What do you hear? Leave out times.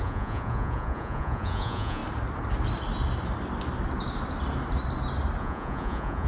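Small birds chirping and whistling in short high notes, mostly in the latter half, over a steady low rumble.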